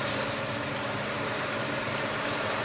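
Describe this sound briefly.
Rotary glass-bottle washing machine running: water jets hissing as they spray into the inverted bottles, over a steady mechanical hum.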